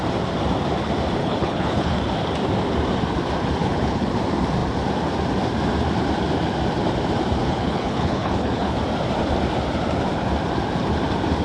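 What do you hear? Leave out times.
A swollen creek running high, its muddy water rushing steadily over a small riffle just upstream.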